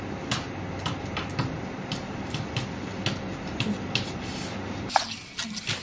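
Chalk tapping on a chalkboard while writing: an irregular run of quick ticks over a steady room hiss, with a sharper knock about four and a half seconds in, after which the hiss drops away.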